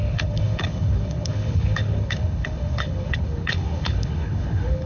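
Wooden stick knocking and scraping against a wooden board: irregular sharp clicks, the loudest about half a second in and near four seconds in, over a steady low rumble.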